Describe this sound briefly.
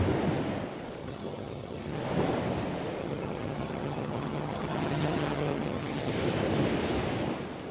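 Small waves washing against a shore.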